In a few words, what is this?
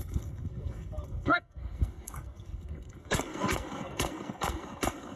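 pistol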